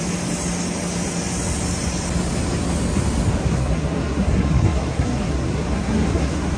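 Steady outdoor rumble of engines and traffic with a low, even engine hum, swelling slightly about halfway through.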